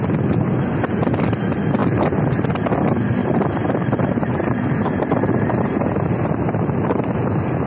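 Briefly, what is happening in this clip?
Wind rushing over the microphone of a motorcycle riding at speed, mixed with the bike's engine running; a steady, loud rush.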